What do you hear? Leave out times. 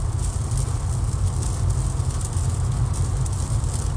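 Car cruising on a highway in the rain, heard from inside the cabin: a steady low road and engine rumble with many small raindrop ticks on the windscreen and body.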